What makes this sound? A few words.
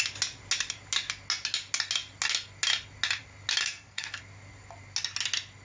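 kitchen utensil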